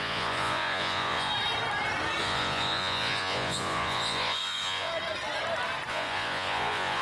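A volleyball rally on an indoor hardwood court: the ball is struck through a set and an attack at the net, with sneakers squeaking. Players' and spectators' voices and the chatter of a crowded hall of neighbouring matches run throughout.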